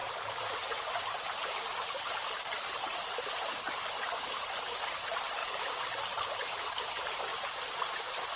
種瓜坑溪, 成功里 - Stream sound
Small streams, In the middle of a small stream
Zoom H2n MS+ XY+Spatial audio